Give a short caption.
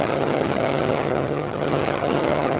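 Fireworks display: a fast, continuous string of bangs and crackles from shells bursting overhead.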